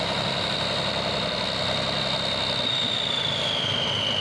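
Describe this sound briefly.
REO M35A2 2½-ton 6x6 truck's turbocharged multifuel engine running at low revs as the truck drives slowly.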